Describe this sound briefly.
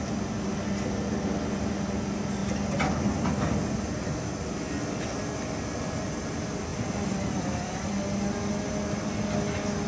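A mobile crane's diesel engine running steadily, its pitch rising and falling as it hoists and rotates a precast concrete panel on two hook lines.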